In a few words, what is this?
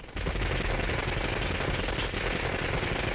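gunfire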